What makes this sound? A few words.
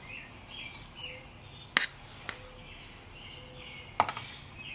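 spoon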